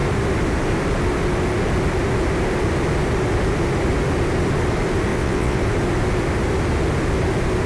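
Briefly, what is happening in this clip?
Steady loud hum of a model airplane's electric motor and propeller in cruise flight. It is heard from on board, mixed with even wind noise over the airframe.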